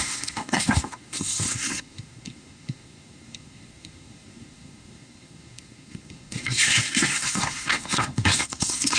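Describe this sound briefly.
Paper CD booklet being handled and its pages turned, rustling and crinkling in two bursts.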